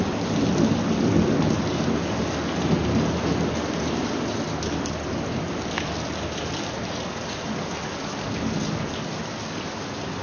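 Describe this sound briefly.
Heavy monsoon rain pouring onto a roof and gutter as a steady hiss.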